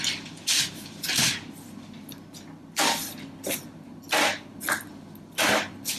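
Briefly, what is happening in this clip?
Foil-wrapped cardboard ring moulds being set down one at a time on a metal baking tray.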